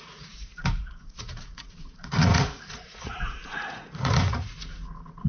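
Plastic fuel tank and fuel pump assembly being handled and forced into the tank's opening: rubbing and handling noise with a small knock, then two loud dull knocks about two seconds apart. The assembly is stuck and will not slide in any further.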